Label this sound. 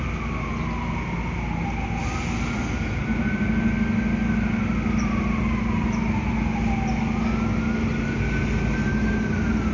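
fire truck siren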